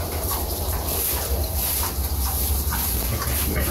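Grey Mangalița pig rooting and grunting, a few short grunts with the loudest near the end.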